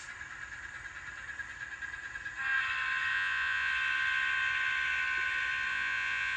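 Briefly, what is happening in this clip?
Sound from an ESU LokSound decoder in an N scale Alco C420 model locomotive, played through its small onboard speaker.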